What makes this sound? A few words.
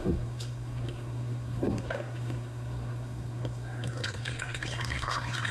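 pouring water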